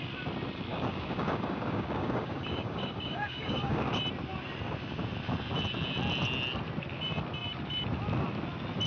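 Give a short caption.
Motorcycles running alongside horse carts, with vehicle horns sounding.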